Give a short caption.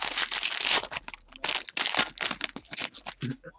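Foil trading-card pack wrapper being torn open and crinkled by hand.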